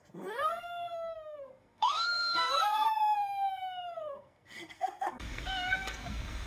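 Chihuahua howling: a few long, drawn-out howls that rise and then slowly fall in pitch, ending about four and a half seconds in.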